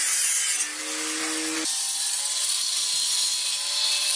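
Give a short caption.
Angle grinder with a thin cut-off disc cutting through welds in thin steel square tubing, the motor's pitch shifting as the disc cuts.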